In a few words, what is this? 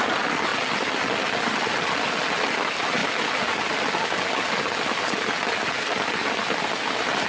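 rain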